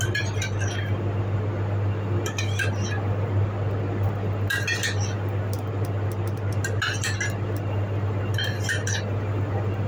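Metal spoon clinking against a small steel bowl in five short bouts, about every two seconds, as liquid food colour is scooped and drizzled, over a steady low hum.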